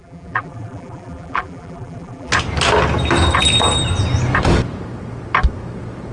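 A few sharp clicks and knocks, roughly one a second, over a low steady hum. The loudest comes just before four and a half seconds in, and a brief high steady tone sounds just before it.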